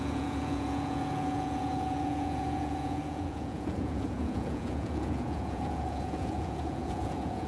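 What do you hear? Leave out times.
Malkit combine harvester running while harvesting maize.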